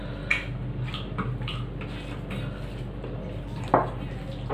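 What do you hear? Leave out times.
Eating by hand from a steel plate.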